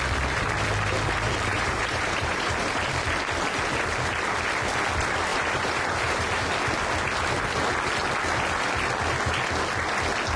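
A large lecture-theatre audience applauding steadily.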